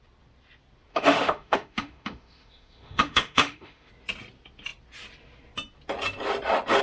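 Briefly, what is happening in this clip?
Steel trowel scraping and spreading mortar on firebricks in irregular strokes.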